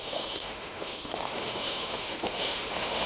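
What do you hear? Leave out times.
Footsteps pushing through tall grass and brush, with leaves and stems brushing and crackling against the walker.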